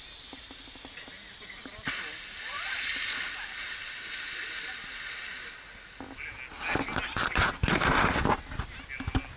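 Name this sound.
splash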